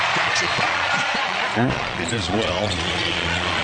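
NBA game broadcast audio: steady arena crowd noise with a basketball being dribbled on the court.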